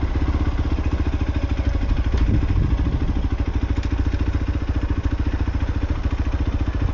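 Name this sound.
motorcycle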